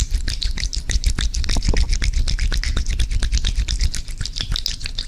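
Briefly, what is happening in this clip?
Hands rubbing together and brushing over the ears of a binaural microphone, right up against it: a dense, close crackling of skin friction made of fast small clicks.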